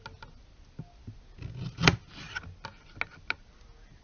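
Kitchen knife cutting a lemon on a plastic cutting board: small clicks and scrapes of the blade, with a sharp knock of the knife or lemon on the board about two seconds in.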